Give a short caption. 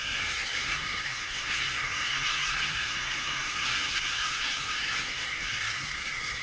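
Honda ATV's single-cylinder four-stroke engine running steadily while riding, with a low rumble and a steady hiss above it.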